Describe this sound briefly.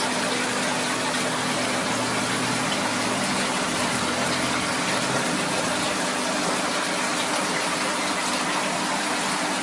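Steady rush of water circulating through aquarium tanks, with a constant low hum from the pumps.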